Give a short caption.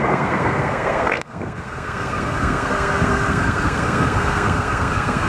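Yamaha FZ6 Fazer 600 inline-four motorcycle engine running steadily under way, heard through heavy wind noise on the rider's chest-mounted microphone.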